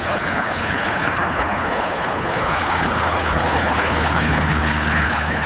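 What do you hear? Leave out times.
Steady rush of road traffic that swells and eases a few times.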